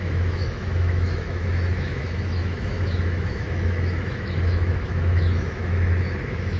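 Motorboat engine drone, a low hum pulsing about once a second, with birds chirping over it.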